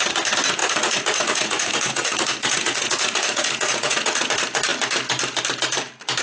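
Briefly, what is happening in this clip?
Tin clockwork jumping rabbit toy running: its wind-up spring mechanism gives a fast, dense clatter of clicks as it hops.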